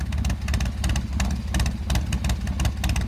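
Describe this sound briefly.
A 2000 Titan Indy 500 Limited Edition motorcycle's 1833cc four-stroke 45-degree V-twin idling steadily, with an even, rapid pulse from the exhaust and no revving.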